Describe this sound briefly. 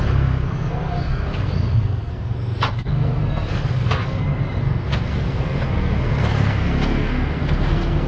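Bánh tiêu dough frying in a basin of hot oil, sizzling over a steady low rumble of street traffic and passing motorbikes, with a few sharp clicks of metal tongs against the pot.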